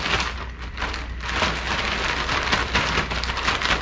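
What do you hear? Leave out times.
Zip-top plastic bag crinkling and rustling as it is shaken by hand, with a fish steak and a seasoned flour-and-cornmeal breading mix tumbling inside to coat the fish. The shaking comes in spurts with a few brief pauses.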